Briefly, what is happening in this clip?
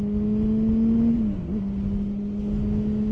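Yamaha FZ6 S2's 600 cc inline-four running through a baffle-free exhaust under a steady light pull.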